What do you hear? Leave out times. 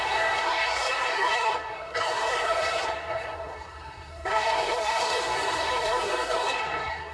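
Diesel freight locomotive led by an EMD SD50 sounding its multi-chime air horn in several blasts, mostly long with short ones between, as it approaches a diamond crossing.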